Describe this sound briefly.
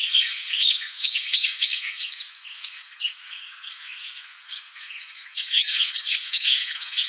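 Brown-eared Bulbuls of the Taiwan subspecies calling: a dense run of overlapping chirps and short squeaky calls.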